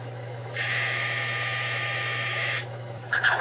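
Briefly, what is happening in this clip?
Motorized pipette controller's small pump buzzing as it moves sterile media through a glass pipette into culture tubes.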